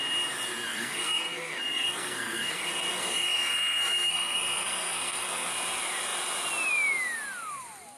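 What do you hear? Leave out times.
Hoover Blade Plus cordless stick vacuum running on carpet.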